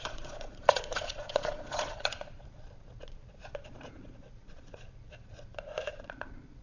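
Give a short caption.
Handling of a ring of plastic measuring spoons and a small spice jar of smoked paprika.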